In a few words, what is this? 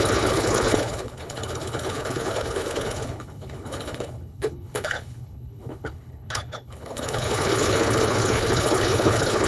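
sewing machine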